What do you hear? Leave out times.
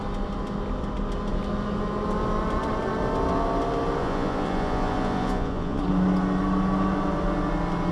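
Subaru Vivio's small four-cylinder engine heard from inside the cabin, running hard at racing pace. The revs climb in long rising sweeps and drop back sharply a few times, as at gear changes or lifts for corners.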